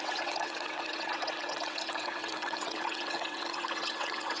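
Small battery-powered water-dispenser pump running with a steady hum, its stream of water splashing into a metal mug.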